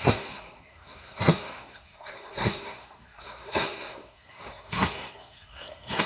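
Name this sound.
water splashing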